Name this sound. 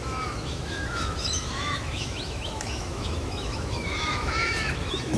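animal call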